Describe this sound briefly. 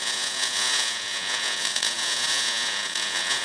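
MIG welding arc on mild steel square tubing, running steadily with an even frying hiss as a bead is laid.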